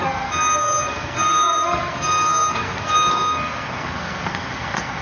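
Vehicle reversing alarm beeping a single steady tone, a little more than one beep a second, stopping about four seconds in. A few sharp clicks come near the end.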